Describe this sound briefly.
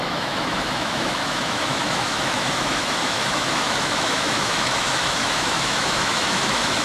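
Steady rush of water from a rocky stream tumbling over small cascades.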